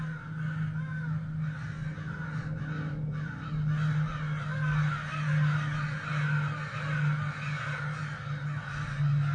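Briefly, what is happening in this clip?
A large flock of birds cawing in a dense, continuous chorus over a low steady hum.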